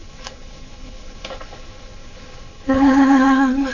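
A woman hums one steady, slightly wavering note for about a second near the end, after a few faint light clicks.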